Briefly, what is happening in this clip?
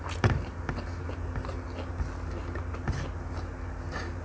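Close-miked eating by hand: chewing and wet mouth sounds, with fingers squishing and pressing rice and fried instant noodles against a plate.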